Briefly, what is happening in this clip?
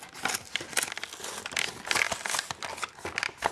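Clear plastic blister pack being pried open and its cardboard backing torn away.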